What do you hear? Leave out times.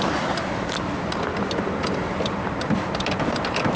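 A string of small irregular clicks and knocks inside a car's cabin.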